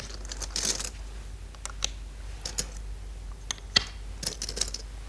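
Go stones clicking as they are placed on and taken off a large wall-mounted demonstration board, a series of irregular sharp clicks.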